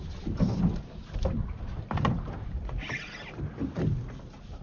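Water slapping against a small boat's fiberglass hull, with irregular low knocks and a short splashy hiss about three seconds in.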